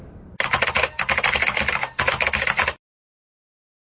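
Rapid computer-keyboard typing clicks in three short runs, starting about half a second in and stopping about three seconds in.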